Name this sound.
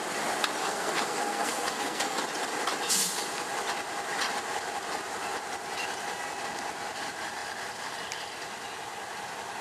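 locomotive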